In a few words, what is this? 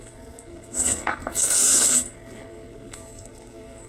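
rooster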